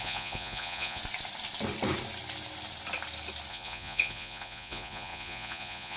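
Chopped onion and whole garlic cloves sizzling in hot oil with cumin seeds in a kadhai, a steady hiss that eases slightly as the onions settle. A few clinks of a metal slotted spatula stirring them come in the second half.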